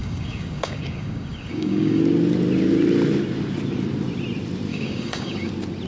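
Two sharp smacks of a baseball during infield throws, one about a second in and another near five seconds, over birds chirping. A low droning hum swells between about two and three and a half seconds and is the loudest part.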